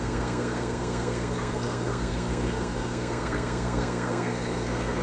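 Steady aquarium ambience: water running and bubbling from filters and pumps over a low, even hum.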